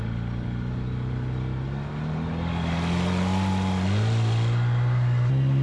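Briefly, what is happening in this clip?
Small outboard motor on an inflatable dinghy running under way, just after starting on the first pull.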